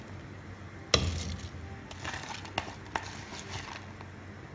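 Washed moong and masoor lentils tipped into the water in a pressure-cooker pot. There is one loud knock against the pot about a second in, then a few lighter clinks.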